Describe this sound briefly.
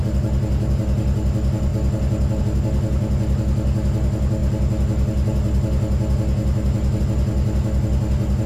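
A steady mechanical drone, like a running engine or heavy machine, with a fast, even pulse in its low hum.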